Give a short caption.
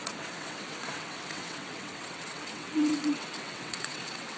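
Dry leaves rustling and crackling as hands fold a smouldering ember from a friction fire into a bundle of them.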